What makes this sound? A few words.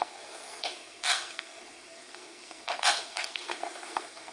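plastic bag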